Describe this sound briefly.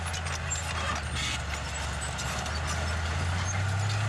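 Heavy diesel engine of a construction machine running steadily.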